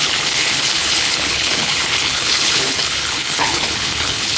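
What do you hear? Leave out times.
Sliced onions, cashews and chillies sizzling in butter in a nonstick kadai, with tomato pieces stirred in by a silicone spatula.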